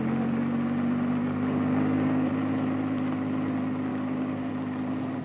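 Bell H-13 light helicopter's piston engine and rotor running as it flies low, a steady drone whose pitch rises slightly, cutting off abruptly near the end.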